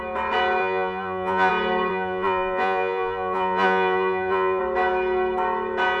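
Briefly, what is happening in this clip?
Church bells of a brick church tower swinging and ringing together in a peal, with the bells tuned to F-sharp and A-sharp among them.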